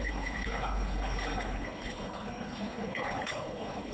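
Table knife sawing through a crisp-crusted corn-flake tapioca on a ceramic plate, quiet, with a few light clinks of knife and fork against the plate.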